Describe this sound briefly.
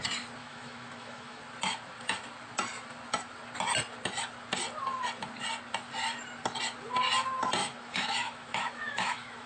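Spoon and fork clicking and scraping on a ceramic plate while eating, many quick taps. Short high mewing calls from a cat come and go in small groups.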